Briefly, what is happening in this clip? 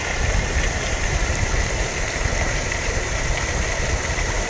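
Steady splashing of a pond's spray fountain.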